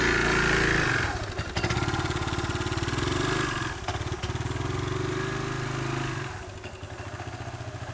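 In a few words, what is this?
scooter engine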